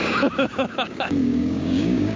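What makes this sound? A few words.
dirt bike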